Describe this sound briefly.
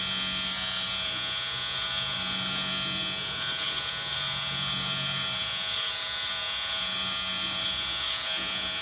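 Dr. Pen electric microneedling pen running with a steady motor buzz.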